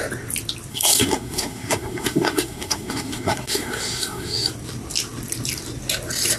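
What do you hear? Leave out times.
Mouth-close eating of pani puri: crisp hollow puris cracked open and bitten, crunching and chewing, with sharp crunches at irregular moments.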